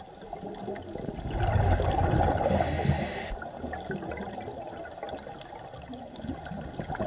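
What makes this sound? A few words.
water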